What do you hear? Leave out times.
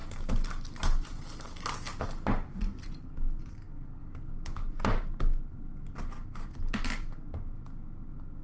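Plastic shrink-wrap crinkling and tearing as a sealed Upper Deck Splendor hockey card box is unwrapped by hand, with scattered clicks and taps of the cardboard box being handled.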